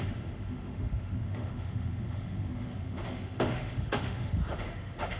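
Passenger coach rolling slowly along the track, heard from inside the couchette car's corridor: a steady low rumble with a few irregular sharp clacks as the wheels cross rail joints and points, most of them in the second half.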